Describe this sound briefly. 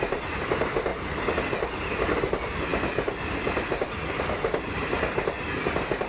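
Indian Railways express train hauled by a WAP-4 electric locomotive passing at speed.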